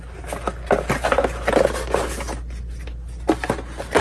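Packaging being handled as an item is taken out of its bag or box: a couple of seconds of rustling and crinkling, then a few light taps and one sharp click near the end.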